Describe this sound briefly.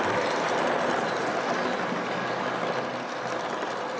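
O-scale model passenger train rolling past close by.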